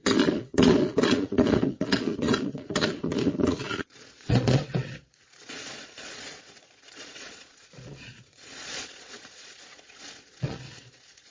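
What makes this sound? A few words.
plastic bag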